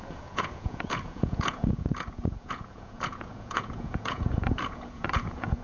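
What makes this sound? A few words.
clapping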